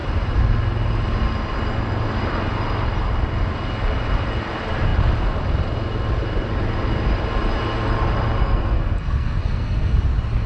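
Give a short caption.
AgustaWestland AW159 Wildcat helicopters running on the ground, rotors turning. Their twin turboshaft engines whine with several steady high tones over a heavy low rotor rumble.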